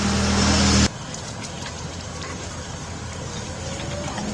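A steady engine hum with a broad hiss, growing louder, cuts off abruptly about half a second in, leaving quieter outdoor background with faint ticks.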